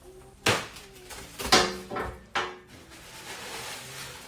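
Three sharp knocks with a short ring, about a second apart: hard figure parts and packaging being handled and set down while a boxed statue is unpacked.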